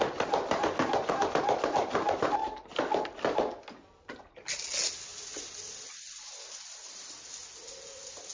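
Electric toy water gun spraying: a steady, high-pitched hiss of water jetting out, starting with a short louder burst about four seconds in. Before that, a rapid, even mechanical clicking for about three seconds.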